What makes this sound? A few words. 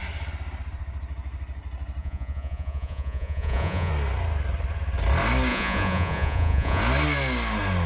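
motorcycle engine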